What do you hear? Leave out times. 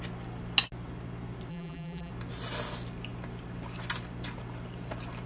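A person slurping and chewing fried instant noodles.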